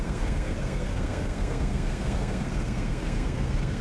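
Dodge car's V6 engine driven at speed, its running mixed with road and wind noise as heard from inside the cabin; loud and steady.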